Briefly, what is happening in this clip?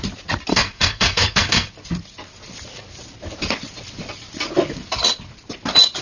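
Hand screwdriver working the hinge screws of a gun safe: quick runs of small clicks and scrapes of the tip in the screw heads and metal hinges, in several spells with short pauses between.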